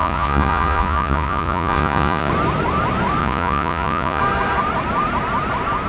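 Car alarm sounding: a quick run of repeated rising chirps, with short stretches of steady beeping tones mixed in.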